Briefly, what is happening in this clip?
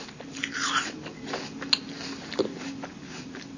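Close-miked crunching and chewing of a crisp raw red apple.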